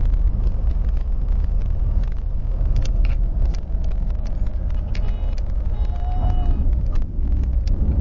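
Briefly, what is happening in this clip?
Cabin noise of a Cessna 182 rolling along the runway: the engine and propeller drone low and steady, with frequent short clicks and knocks over the top.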